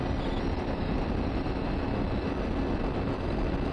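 TVS Apache RTR 160 4V's single-cylinder engine held at full throttle near its top speed, about 120 km/h, under a heavy, steady rush of wind and road noise.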